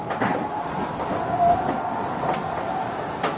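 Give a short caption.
Inside the cabin of an IMOCA 60 ocean-racing yacht under way: a steady rumble of the hull moving through the sea, with scattered knocks and clatters.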